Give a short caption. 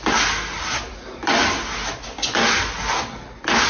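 A hand smoothing tool swept repeatedly across freshly pasted heavy screen-printed wallpaper to press it onto the wall.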